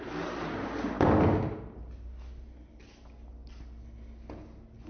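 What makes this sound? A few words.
steel sheet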